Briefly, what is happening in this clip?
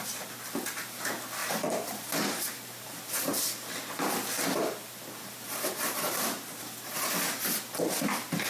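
Two English springer spaniel puppies tearing and chewing a cardboard box: irregular crackles and rips of cardboard.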